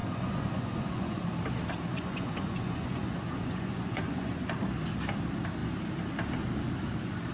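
Diesel engine of a JCB 3DX backhoe loader running as a steady low hum, fading slightly as the machine drives away, with scattered faint clicks over it.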